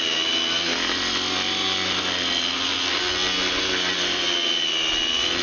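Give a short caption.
Small Hitachi 125 mm angle grinder cutting through a thick metal bar with an abrasive cut-off disc, running continuously under load. Its high whine sags and recovers in pitch again and again as the disc bites into the metal.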